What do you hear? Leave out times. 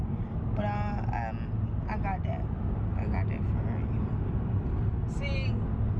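Steady low rumble of road and engine noise inside the cabin of a moving car, with faint voices over it.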